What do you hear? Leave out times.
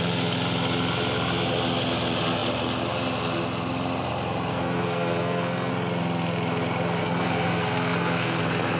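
Walk-behind petrol lawn mower's 123 cc air-cooled single-cylinder four-stroke OHV engine running steadily under load while the blade cuts grass.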